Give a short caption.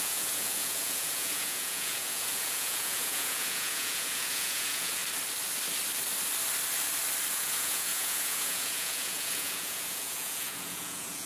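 Vacuum cleaner switching on and running steadily.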